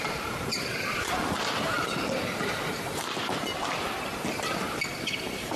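Badminton rally: sharp racket strikes on the shuttlecock at irregular intervals, with court shoes squeaking in short chirps on the court mat as the players lunge and push off.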